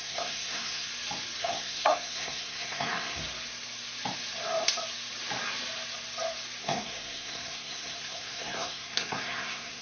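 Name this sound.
sautéing onions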